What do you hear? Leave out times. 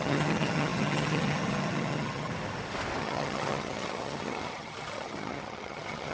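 A golf cart driving.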